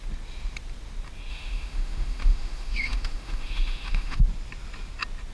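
Small hand-held can opener working its way around the rim of a tin can, making a run of sharp metal clicks and short squeaks. There is a single dull knock a little before four and a half seconds in.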